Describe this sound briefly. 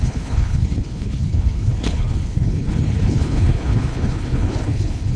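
Wind buffeting an action camera's microphone as a sled slides fast down a packed-snow track, a steady low rumble.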